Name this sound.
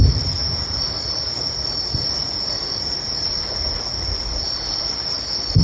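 fireworks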